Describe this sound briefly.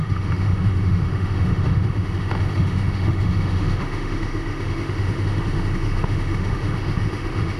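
Baja 90 ATV's 90cc engine running under way at a steady pitch with its rev limiter enabled, holding the quad at its top speed of about 24 km/h.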